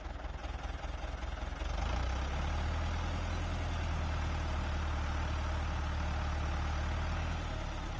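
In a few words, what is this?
tractor engine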